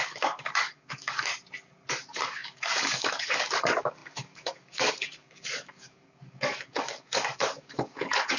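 A cardboard box of hockey card packs being opened and its foil packs handled: irregular rustling and scraping of cardboard and wrappers in short bursts, with a longer rustle about three seconds in.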